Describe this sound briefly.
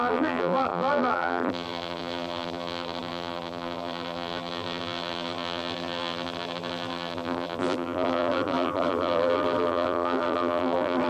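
CB radio channel 6 (27.025 MHz AM) through a shortwave receiver's speaker: garbled, warbling voices of distant stations under static, mixed with steady whistling tones from other carriers.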